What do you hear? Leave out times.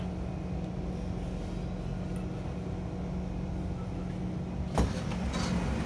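Interior of a Kawasaki C151 electric multiple unit.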